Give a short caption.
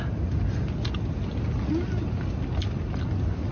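Scattered light clicks and clinks of metal camping bowls, cups and utensils over a steady low rumble.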